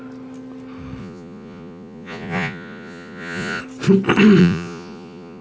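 A steady low hum with soft handling noises from wire work. About four seconds in come a couple of sharp clicks, then a short, loud breathy vocal sound, like a sigh or sniff.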